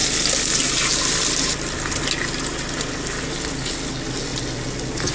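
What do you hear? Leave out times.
Home cooking sounds in quick succession: a knife cutting sausage on a plastic cutting board, sausage and eggs sizzling in a frying pan as a spatula stirs and scrapes them, and plates and utensils clinking.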